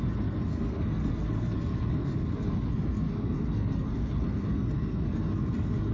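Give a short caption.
Steady, loud cabin rumble of a Boeing 737-800 heard inside the cabin: the CFM56-7B turbofan engines and rushing airflow, with a faint steady whine above the low drone.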